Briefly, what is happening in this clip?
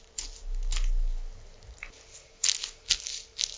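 A fan brush spreading thick, sticky gel across a mannequin's vinyl face, giving a close run of small wet crackles and clicks.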